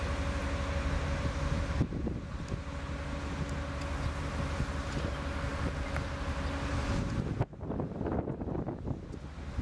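Strong wind buffeting the microphone in gusts, with a steady low hum under it that stops about three-quarters of the way through.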